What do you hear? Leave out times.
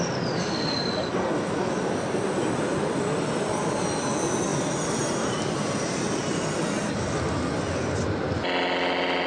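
Radio-controlled model tractor running at a steady pace.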